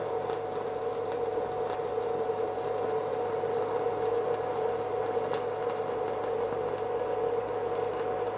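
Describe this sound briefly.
Stick-welding arc from a 3/32-inch E7018 low-hydrogen electrode at 90 amps, burning steadily as a bead is laid: an even crackling hiss over a constant hum, with a few sharper ticks.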